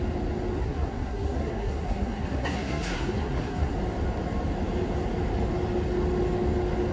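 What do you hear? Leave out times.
NSWGR 42 class diesel-electric locomotive 4201, its two-stroke EMD V16 engine running with a steady deep drone and a held hum, growing louder as the locomotive draws close.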